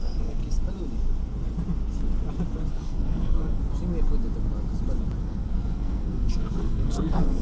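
City bus heard from inside the cabin while driving: a steady low engine and road rumble, with indistinct voices over it.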